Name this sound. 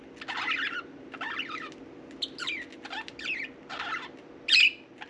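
budgie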